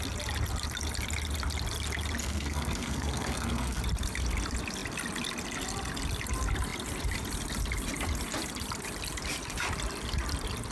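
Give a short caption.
Water trickling and splashing as it spills from the outlet pipe of a wine-barrel pond into the pool below, with many small drips and splashes.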